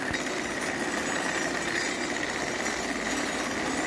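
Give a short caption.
Horse-drawn sickle-bar mowing machine cutting grass: the cutter bar's knives and drive gearing chatter steadily and rapidly.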